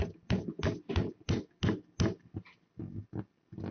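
Rigid plastic top loader being tapped against the palm to slide a trading card out: a quick, even run of about seven sharp taps, roughly three a second, then a few softer ones.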